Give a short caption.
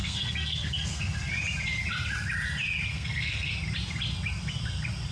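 Many short, high chirps and tweets of birds, overlapping throughout, over a steady low rumble.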